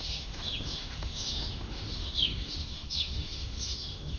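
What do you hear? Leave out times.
Many small birds chirping continuously in quick short notes.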